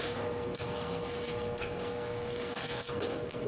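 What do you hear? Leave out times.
Stiff broom bristles rustling and scratching as a cat claws and bites at them.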